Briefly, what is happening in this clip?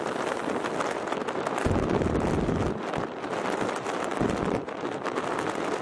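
Rough ocean surf breaking and washing over a rocky shore in strong wind, the wind buffeting the microphone throughout.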